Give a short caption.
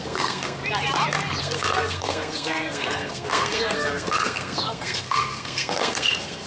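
Pickleball paddles striking the hollow plastic ball on several courts at once: an irregular run of sharp pops throughout, with people talking in the background.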